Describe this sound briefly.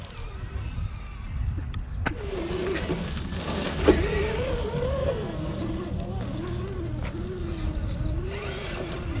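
1/10-scale RC rock crawler's brushed electric motor and geartrain whining, the pitch rising and falling with the throttle as it crawls up rock. A low rumble of wind on the microphone runs underneath.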